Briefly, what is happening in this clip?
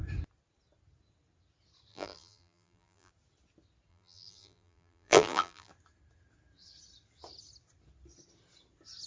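Axe chopping firewood on a wooden block.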